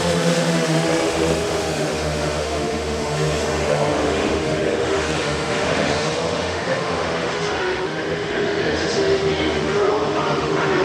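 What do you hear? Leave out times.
Four speedway bikes' 500 cc single-cylinder methanol engines racing round the track together, their pitch rising and falling as the riders go through the bends and down the straights.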